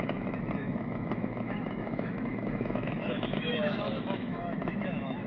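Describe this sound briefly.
Steady road and engine noise of a car driving at motorway speed, heard from inside the cabin, with indistinct voices mixed in.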